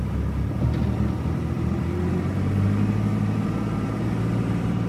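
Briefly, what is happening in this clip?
Truck's diesel engine idling steadily, heard from inside the cab.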